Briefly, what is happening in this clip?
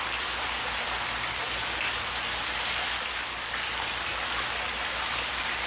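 Dense pattering and splashing of hundreds of small koi, about 5 to 6 inches long, churning at the water's surface, like heavy rain on a pond.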